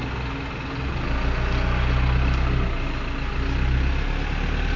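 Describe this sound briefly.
Isuzu NPS 4x4 truck's four-cylinder turbo-diesel engine running at low speed as it crawls along a rough, narrow bush track.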